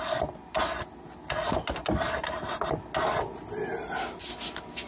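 Irregular clicks and knocks from a Husqvarna Viking 6690 sewing machine being tried with its foot pedal, with a short whir about three seconds in. The pedal control is not working.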